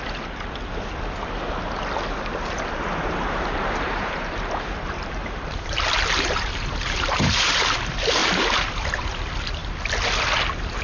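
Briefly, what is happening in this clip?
Water lapping and splashing against the hull of a Hobie Pro Angler fishing kayak as it moves.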